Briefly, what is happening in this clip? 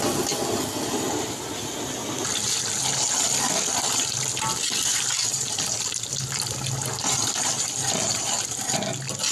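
Chicken and potato curry bubbling in an aluminium pot, with a metal ladle stirring and now and then clinking against the pot.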